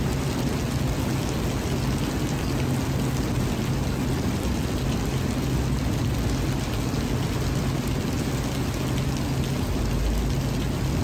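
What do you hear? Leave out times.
Heavy rain pouring down steadily onto a city street, a dense, even hiss, with a low rumble underneath that swells and fades.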